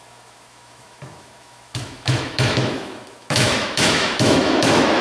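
Claw hammer driving 1¼-inch roofing nails through the pre-punched holes of a polypropylene roof vent's flange into the deck: about eight sharp blows, starting about one and a half seconds in, after one light tap.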